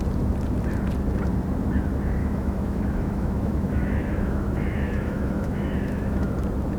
berlin, plänterwald: spree - the city, the country & me: spree river bank
cracking ice of the frozen spree river, towboat maneuvers a coal barge into place, crows, distant sounds from the power station klingenberg
the city, the country & me: january 26, 2014
Berlin, Germany, January 2014